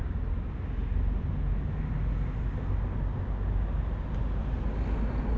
Küstrin, bridge traffic
traffic on bridge over river oder, border between germany and poland